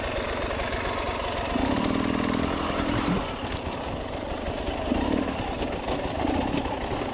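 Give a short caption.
Enduro dirt bike engine running at low speed while the bike picks its way over rocks.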